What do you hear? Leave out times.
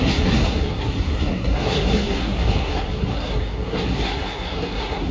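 Subway train running on elevated track, a steady rumble with wheels clacking over rail joints. A thin, high wheel squeal comes and goes as it takes a curve.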